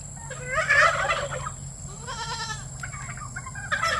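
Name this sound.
goat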